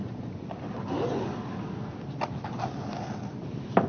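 Cord rubbing and scraping as it is drawn through a hole punched in a hardcover book's spine, with a few light taps from handling the book.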